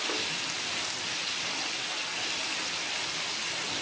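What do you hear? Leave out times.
Horse mackerel frying in hot oil: a steady sizzle.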